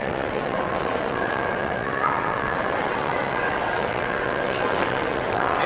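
A dog whining and yipping in thin, high, sliding notes, heard twice: around two seconds in and again near the end, over steady crowd chatter.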